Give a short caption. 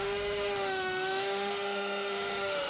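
Gasoline chainsaws carving wood.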